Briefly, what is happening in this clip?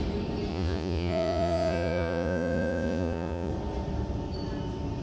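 Inside a C151 metro train coasting and braking into a station: a steady rumble of steel wheels on the rails, with a motor whine that steps down in pitch as the train slows.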